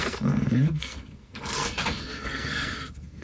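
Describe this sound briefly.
Rustling and scraping of packaging being handled.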